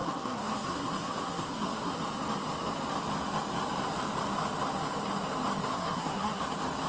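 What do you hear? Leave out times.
Lit burners of a double-burner oil stove burning with a steady rushing noise that holds even throughout.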